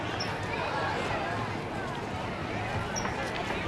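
Outdoor background chatter of a crowd of adults and children on a street, steady and fairly quiet, with no single voice standing out.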